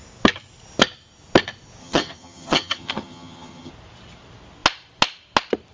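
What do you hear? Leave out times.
An axe driven into a wooden handle block by blows on its poll from a wooden baton and a hammer, splitting the wood down. The sharp strikes come in irregular bursts, sometimes several in quick succession.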